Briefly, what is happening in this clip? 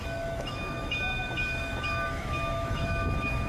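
Narrow-gauge steam train moving through the station, growing louder, with steam hissing and steady high-pitched ringing tones.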